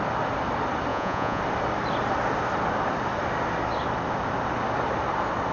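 Steady wash of city traffic noise, an even rumble and hiss with no single vehicle standing out. A few faint, short, high chirps come through it, roughly every two seconds.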